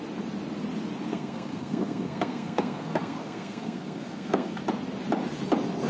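Series of sharp hammer taps, three about halfway through and five more near the end at about two to three a second, over a steady background hiss.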